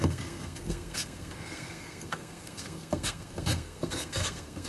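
Pencil writing numbers on paper: faint, short scratching strokes, coming in a quick cluster a little past halfway.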